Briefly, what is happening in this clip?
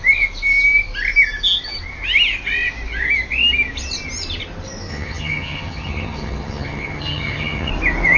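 Common blackbird singing.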